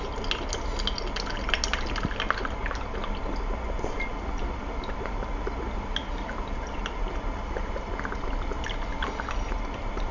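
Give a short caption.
Balsamic vinegar trickling in a thin stream from a bottle into a plastic measuring cup, with small drips and ticks.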